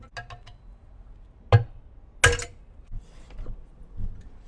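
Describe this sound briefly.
Steel catalytic-converter pipes and hand tools clanking and clinking on a workbench while the primary and secondary cats are separated: a few sharp metallic knocks.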